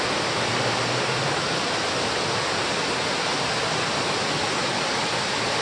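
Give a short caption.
Shallow mountain stream flowing over rocks, a steady rushing of water.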